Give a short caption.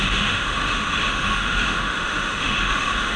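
Motorcycle riding through traffic, heard from on board: a steady rush of engine and wind noise.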